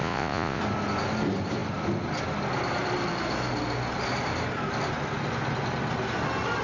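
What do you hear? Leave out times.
Caterpillar wheel loader's diesel engine running hard as its bucket pushes a large marble block onto a truck's trailer.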